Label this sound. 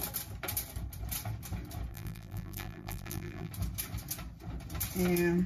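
cheese grater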